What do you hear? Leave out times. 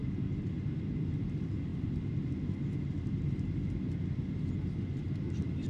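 Steady jet airliner cabin noise during the descent to land: a low rumble of the turbofan engines and airflow, with a faint high steady tone running through it.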